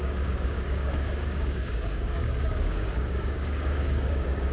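Small motorcycle engine idling close by with a steady low rumble, over the general noise of a busy street market.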